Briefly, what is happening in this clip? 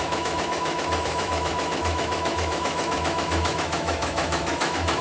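CNY E900 portable computerized embroidery machine stitching a design.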